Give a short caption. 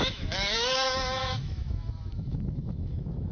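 A 50cc two-stroke engine in an HPI Baja RC car revving up and down in three main bursts, its pitch wavering and gliding as the car speeds up and slows, over a steady low wind rumble on the microphone.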